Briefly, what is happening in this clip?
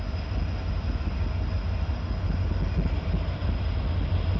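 Freight train with diesel locomotives running past with a steady low rumble, growing gradually louder as it draws nearer.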